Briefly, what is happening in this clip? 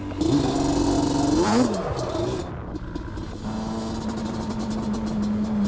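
Dirt-bike engines revving, their pitch rising and falling again and again with several revs overlapping.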